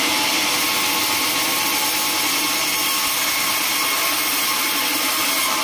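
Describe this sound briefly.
Band sawmill's blade cutting lengthwise through a teak log: a steady, loud hiss of the cut over the running machine.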